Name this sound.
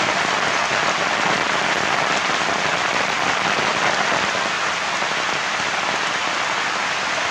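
rain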